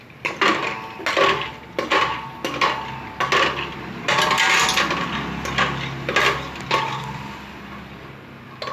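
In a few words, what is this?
tongs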